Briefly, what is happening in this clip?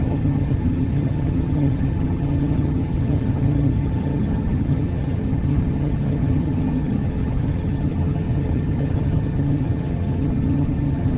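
Airliner turbofan engines at takeoff power: a loud, steady low rumble with a steady whine above it.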